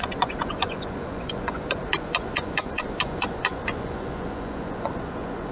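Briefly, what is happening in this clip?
Small hard objects tapping off camera: a scatter of light clicks and dull knocks.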